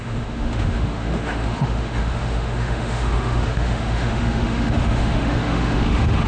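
Carrier Comfort heat pump outdoor unit running in heat mode: a steady hum of the compressor and outdoor fan, growing louder toward the end.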